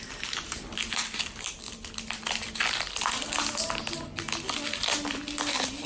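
Foil Pokémon card booster-pack wrapper crinkling in hand as it is opened, in quick irregular sharp crackles.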